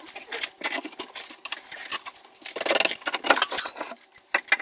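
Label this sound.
ratchet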